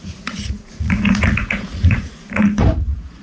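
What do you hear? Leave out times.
Irregular clicks, taps and rubbing as hands work a propane regulator, rubber hose and brass fittings onto a gas-pipe tee fitting.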